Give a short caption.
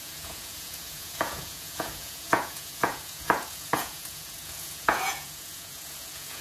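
Chef's knife slicing a red bell pepper into strips on a wooden cutting board: a run of light, even taps.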